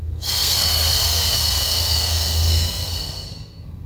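A woman's long exhale, breathing out through the mouth on the effort of a Pilates chest lift as the head and chest curl up. It starts about half a second in and lasts about three seconds.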